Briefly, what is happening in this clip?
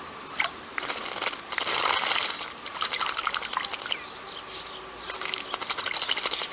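Female Eurasian blackbird bathing in shallow water, beating its wings to splash.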